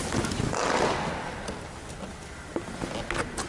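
Handling noise on a glider's fin and rear fuselage as the fin is pushed by hand and a man leans against the fuselage: a few scattered sharp clicks and a brief rustle about half a second in.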